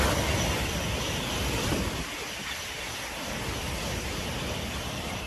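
Shinkansen bullet train passing close by at high speed: a loud rush of air and rail noise that swells at once, holds for several seconds and fades near the end.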